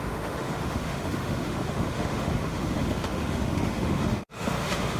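Wind rushing over the microphone mixed with the running of a moving motor scooter and its tyres on the road. The sound cuts out completely for an instant about four and a half seconds in.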